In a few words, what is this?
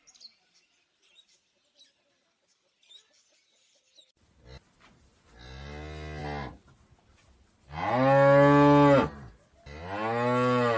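cattle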